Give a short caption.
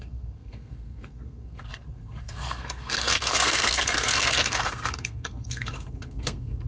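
A person chewing fried cheese curds and handling their paper bag, with about five loud rustling, crunching bursts.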